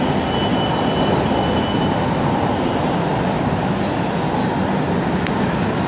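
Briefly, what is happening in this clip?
MRT Line 3 train running past the platform and pulling away.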